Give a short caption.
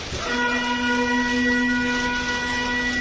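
Steady rain falling.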